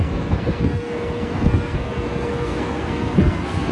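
Low, gusty rumble of wind buffeting the microphone, with a steady mid-pitched hum running underneath.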